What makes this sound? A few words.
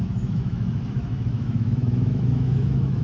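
traffic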